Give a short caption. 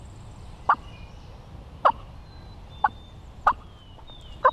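Wild turkey calls.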